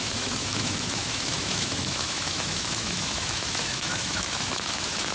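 Heavy rain pouring steadily onto a flooded street and standing water, an even hiss with scattered sharper drop ticks.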